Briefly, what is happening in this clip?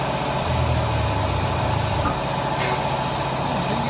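Small vertical hydraulic baler's electric motor and hydraulic pump running with a steady hum.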